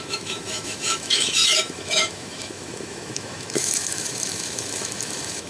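A flat metal spatula scraping under a dosa on a hot griddle in several short strokes. After a sharp knock, a dosa sizzles steadily on the hot griddle for about two seconds.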